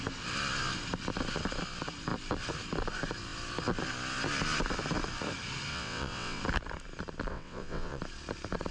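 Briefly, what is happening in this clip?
Honda 250 motocross bike's engine heard from on board, revving up and down as it is ridden around a dirt track, under wind rush and the clatter of the bike over the bumps.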